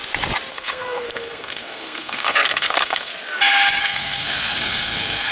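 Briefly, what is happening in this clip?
Hand pump forcing air into an exercise ball in hissing strokes.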